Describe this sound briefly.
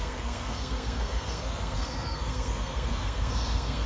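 Small swarms of honeybees massed at the entrances of nucleus boxes, buzzing faintly and steadily.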